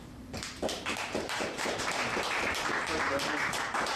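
Small audience applauding: many scattered hand claps that build up about half a second in and carry on densely, with voices faintly underneath.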